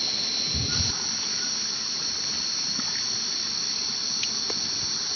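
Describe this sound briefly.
A steady, shrill chorus of night insects, two high tones held without a break, with now and then a short faint chirp. A few soft knocks and rustles of boots on rocks and leaf litter lie underneath.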